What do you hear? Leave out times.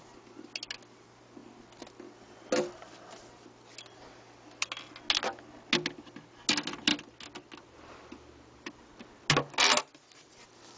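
Irregular clicks, knocks and light rattles as the wooden case and base of an antique hand-crank Singer Model 66K sewing machine are handled.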